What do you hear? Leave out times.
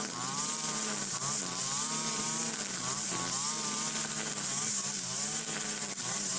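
Stihl FS 120 brush cutter's small two-stroke engine running under load while cutting tall cogon grass.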